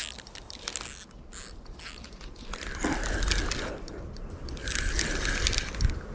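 Close handling noise: rustling and crunching of clothing and dry reeds while a spinning rod is held and worked, with a few sharp clicks at first and then two bursts about a second long each.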